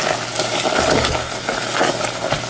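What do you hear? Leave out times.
Thick, reduced pineapple juice simmering over low heat.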